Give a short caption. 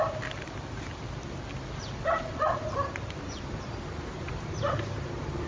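A dog barking.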